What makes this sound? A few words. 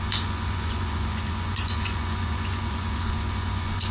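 cutlery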